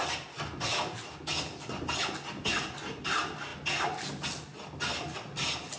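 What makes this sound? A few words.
hand plane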